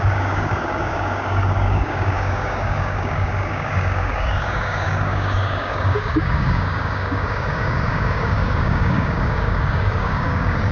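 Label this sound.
tractor engine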